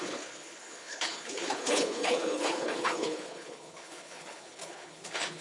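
Elevator doors sliding closed with a mechanical rattle and clicks over a couple of seconds, then a short knock near the end.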